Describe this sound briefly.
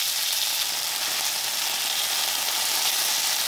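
Light clicks and taps while a sauce is mixed in a ceramic bowl with a wooden spoon.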